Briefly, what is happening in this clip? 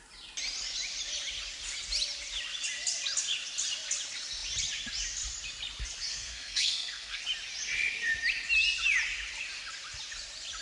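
Many small birds chirping and trilling together in a forest chorus.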